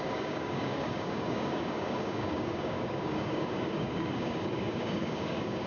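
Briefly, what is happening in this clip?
ICE 1 (class 401) high-speed train pulling out slowly past the platform: a continuous, steady rolling noise of wheels on rail with a few steady high whining tones.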